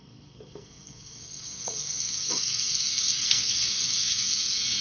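Butter sizzling as it melts in hot olive oil in a nonstick skillet. The sizzle starts about a second in, when the butter hits the oil, swells over the next second, then holds as a steady hiss.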